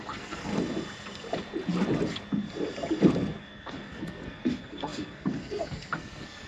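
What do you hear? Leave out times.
Water lapping and splashing against the hull of a small boat, in soft irregular slaps with no steady rhythm.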